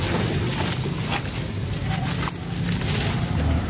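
Hands squeezing and crumbling wet, gritty sand-and-dirt mud, letting it fall back in clumps and trickles into a tub of muddy water: a continuous wet gritty splashing, with a couple of sharper crunches about a second and two and a half seconds in.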